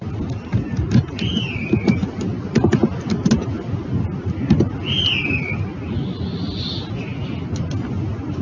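Computer keyboard keys clicking as a short word is typed, a few irregular clicks over a steady low background noise. Two short falling chirps sound faintly, one about one and a half seconds in and one about four and a half seconds in.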